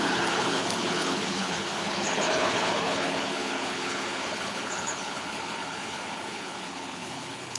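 A road vehicle passing, its broad engine and tyre noise fading away. A few faint high chirps come every couple of seconds, and two sharp clicks sound near the end.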